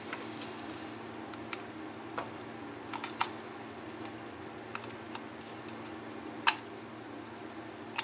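Metal starter-motor parts clicking and clinking as they are handled and fitted by hand during reassembly: scattered light clicks, the loudest a sharp click about six and a half seconds in. A steady low hum runs underneath.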